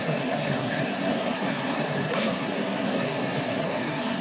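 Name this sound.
ladle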